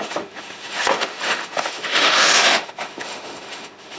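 Folded sheets of scrapbook paper handled and slid through one another: light rustles and crinkles, with a longer sliding rustle about two seconds in.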